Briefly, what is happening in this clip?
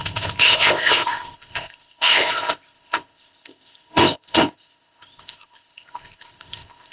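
A metal spatula stirring chicken pieces in thick soy-sauce gravy in a metal wok, with clinks and scrapes against the pan and wet dripping, sloshing sounds.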